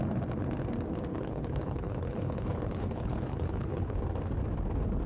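Space Shuttle launch noise during the climb: the solid rocket boosters and main engines making a loud, steady low rumble with dense crackling.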